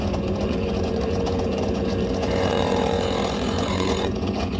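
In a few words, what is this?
drill press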